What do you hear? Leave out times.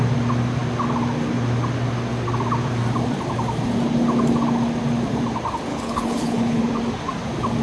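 Squirrels calling in the trees.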